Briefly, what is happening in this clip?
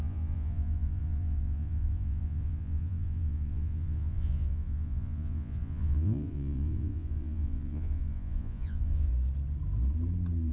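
VR6 engine of a Mk3 Volkswagen Golf heard from inside the cabin at low speed, with a steady low rumble. It gives two short blips of revs.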